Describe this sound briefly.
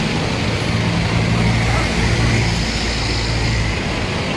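A motor vehicle engine running close by, under a steady wash of road and outdoor noise.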